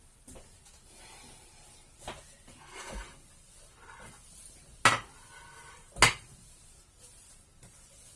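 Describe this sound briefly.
Crockery being handled on a kitchen worktop: a few light knocks and a sponge wiping the counter.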